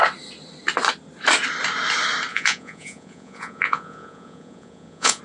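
Hard plastic phone case, a Samsung Galaxy S23 Ultra rugged case, being handled and fitted: scattered sharp clicks and crinkling rustles, with a longer scraping rustle about one and a half seconds in.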